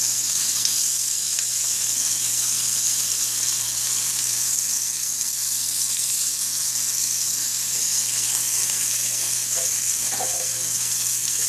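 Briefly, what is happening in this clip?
Pork chops sizzling as they fry in a stainless steel skillet.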